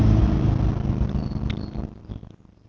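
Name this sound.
hum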